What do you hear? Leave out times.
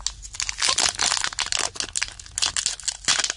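A foil hockey-card pack wrapper torn open and crumpled by hand.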